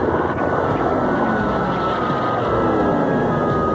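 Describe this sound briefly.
Propeller-driven World War Two fighters, a Vought F4U Corsair among them, making low passes. The engine drone drops in pitch as each aircraft goes by, several times over.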